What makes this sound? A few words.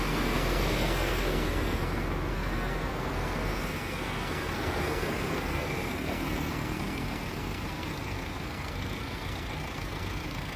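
truck engine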